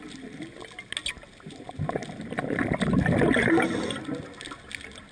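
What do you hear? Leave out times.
Scuba diver's regulator exhaust, heard underwater.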